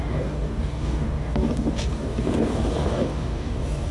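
Wind rumbling on the microphone, with a few light clicks as metal tongs drop sweetgum balls into a plastic container, and faint children's voices in the background.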